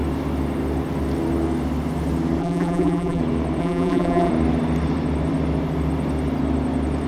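Steady low drone of an engine running, with a low hum and a faint hiss over it.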